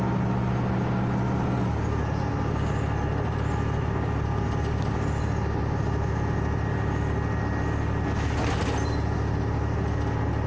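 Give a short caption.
Cummins ISL 9.8 diesel engine of a New Flyer D60LFR articulated bus running steadily at speed, heard from inside the cabin with road and tyre noise.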